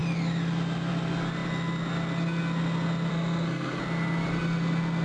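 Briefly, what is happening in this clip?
Haas VF-2 CNC mill cutting with a half-inch three-flute Destiny Tool Viper endmill: a strong steady low hum under high whistling tones from the tool singing in its set-screw holder.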